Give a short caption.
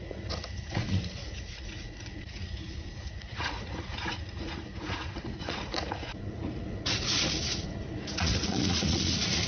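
Aluminium foil crinkling and crackling in repeated bursts as hands fold and press it closed around a raw turkey roll.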